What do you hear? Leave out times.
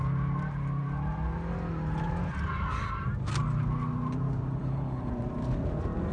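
Subaru WRX's turbocharged flat-four engine heard from inside the cabin, its revs rising and falling as the car is driven sideways through a turn, with tyres squealing on the pavement.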